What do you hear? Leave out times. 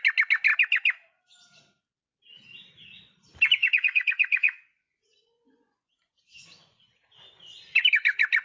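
Yellow-vented bulbul singing.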